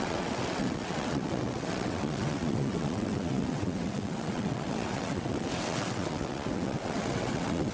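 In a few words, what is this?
ocean waves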